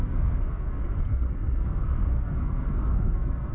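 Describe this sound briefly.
Steady road and engine noise of a car driving along a highway, heard from inside the cabin.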